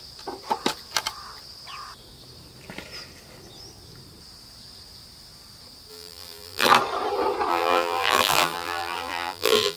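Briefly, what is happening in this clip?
Clear plastic pipe fittings clicking and knocking as they are pushed together, over steady insect chirring.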